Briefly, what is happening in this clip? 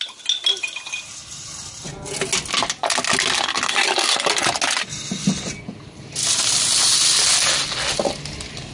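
A car tyre rolls over and crushes a series of objects.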